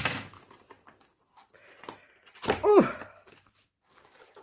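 Cardboard box and packaging being handled and opened: a burst of tearing or cutting noise near the start, then scattered clicks and rustles. About two and a half seconds in, the loudest sound is a short squeak falling in pitch.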